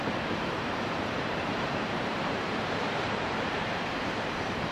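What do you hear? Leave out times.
Steady rushing outdoor noise of wind and distant surf.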